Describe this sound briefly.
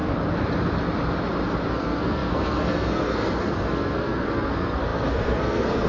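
Yamaha Fazer 150's single-cylinder four-stroke engine running at a steady cruise under wind and road noise, heard from the moving motorcycle.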